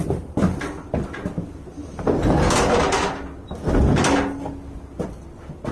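Heavy steel garden-tractor rototiller attachment being handled and shifted on wooden floorboards: a run of knocks and clanks, then two longer scraping drags in the middle, followed by a short squeak and a few more knocks.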